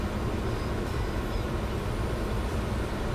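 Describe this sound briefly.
Steady rush of airflow and jet engine noise heard inside a Boeing 737-900 cockpit on approach to landing.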